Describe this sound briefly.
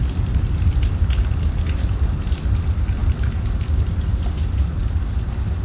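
Steady rain falling, with many scattered sharp drop ticks over a constant low rumble.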